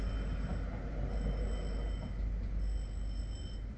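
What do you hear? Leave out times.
Level-crossing warning bell ringing in an even, repeating pattern while the barriers are down.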